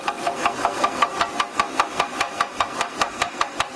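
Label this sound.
hammer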